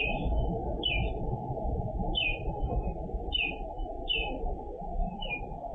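A bird chirping: six short, high chirps, each falling in steps, spaced about a second apart, over a steady low hiss.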